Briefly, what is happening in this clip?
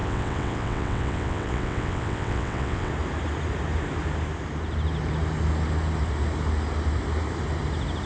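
Swollen, muddy river in flood, rushing steadily, with a low hum underneath.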